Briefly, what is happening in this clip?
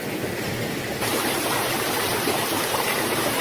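Shallow river running over rocks, a steady rushing babble of water.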